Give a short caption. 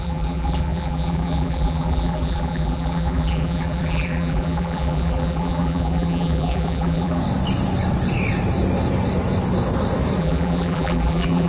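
A steady outdoor chorus of insects: a continuous high buzz over a faster pulsing trill.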